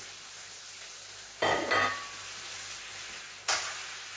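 A plate and a cooking utensil clattering against a frying pan as sliced mushrooms go into the pan: two sharp, ringing clinks close together about one and a half seconds in, then a single knock near the end.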